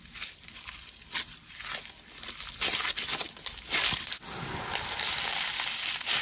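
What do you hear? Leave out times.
Floam, slime packed with tiny foam beads, crackling and crunching as hands squeeze, knead and stretch it.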